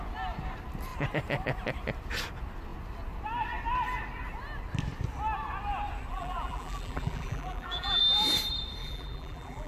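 Players' distant shouts and calls across a football pitch, with a quick run of about seven sharp knocks about a second in and a short, loud burst of noise near the end.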